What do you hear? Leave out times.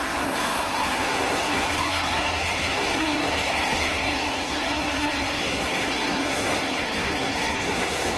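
A push-pull train of double-deck coaches, pushed by an EU47 (Bombardier TRAXX) electric locomotive, passing close by at a steady loud level: wheels rumbling and rattling on the rails.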